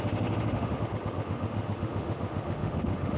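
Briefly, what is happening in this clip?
Motorcycle engine running at low speed through town streets.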